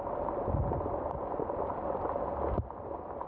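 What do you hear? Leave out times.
Heavy tropical rain falling steadily: a dense, even hiss with countless small drop ticks.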